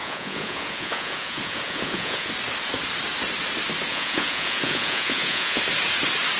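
Footsteps of people walking, with faint knocks about twice a second, under a steady hiss that grows louder toward the end.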